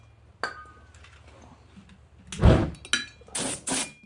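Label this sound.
tire bead ignition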